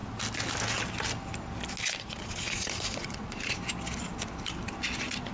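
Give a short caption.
Tissue paper crinkling and small cardboard product boxes being handled and lifted out of a shipping box: a run of rustles and clicks.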